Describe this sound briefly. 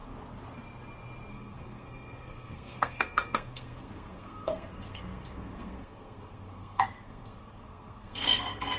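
Small glass bowls clinking against a stainless steel saucepan as seasonings are tipped into the stock.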